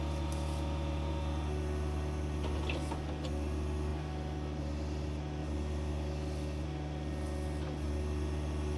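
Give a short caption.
Excavator engine running steadily at a constant speed.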